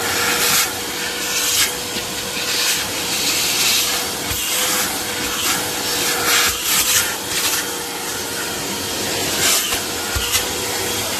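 Vacuum cleaner running with a steady motor whine and hiss as its nozzle is worked over a car's floor mat, with irregular brief louder rasping rushes as it scrapes the mat and sucks up dirt.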